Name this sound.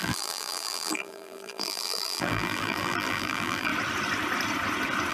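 washing machine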